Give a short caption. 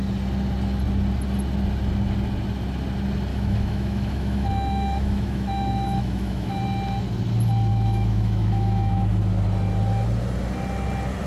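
Pickup truck engine running steadily.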